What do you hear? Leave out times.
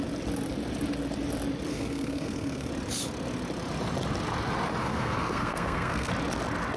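Bicycle riding over a paved sidewalk, heard from a handlebar-mounted phone: a steady rolling rumble and hum, with frequent small rattles and knocks as the bike goes over bumps.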